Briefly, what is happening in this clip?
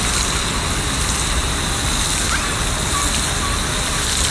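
Steady outdoor city ambience: an even hiss with a low rumble under it and a thin, steady high tone.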